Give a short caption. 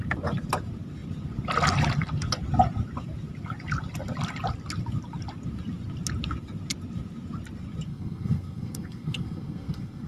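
Water lapping and splashing against a small fishing boat, with scattered clicks and knocks.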